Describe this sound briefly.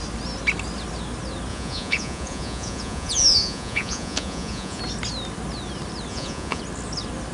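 Wild birds calling: scattered short chirps and quick falling whistles.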